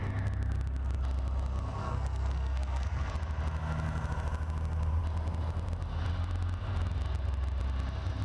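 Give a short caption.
Outdoor loudspeaker soundtrack of a projection-mapping show: a loud, steady, deep rumble.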